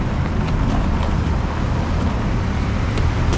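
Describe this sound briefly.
Outdoor street ambience: a steady low rumble of traffic, with a few faint ticks.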